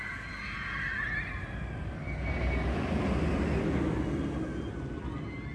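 Riders screaming as a Bolliger & Mabillard mega coaster train drops, then the train's rumbling rush along the steel track swells as it passes close by, loudest about two and a half to three and a half seconds in, and fades.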